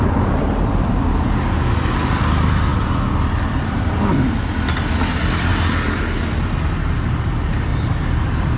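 Road traffic on a busy street, a steady run of car and motorbike engines and tyre noise, with one vehicle rushing past a little after the middle.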